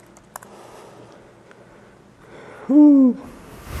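A person's short, drawn-out 'yeah' with a laugh about three seconds in, its pitch rising and then falling. Before it, low room noise with a few faint keyboard clicks.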